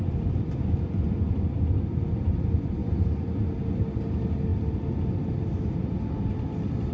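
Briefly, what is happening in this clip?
Cabin noise inside an Airbus A320 with IAE V2500 engines, landing and rolling out on the runway.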